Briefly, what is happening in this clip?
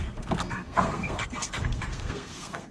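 Water slapping against the hull of a pirogue, a small open fishing boat, with wind on the microphone and irregular knocks.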